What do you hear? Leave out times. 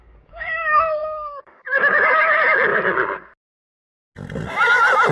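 A run of short, separate animal calls with brief silences between them.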